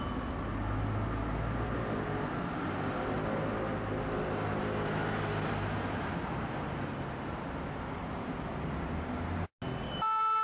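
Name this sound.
ambulance siren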